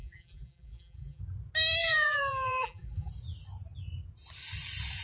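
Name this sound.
cat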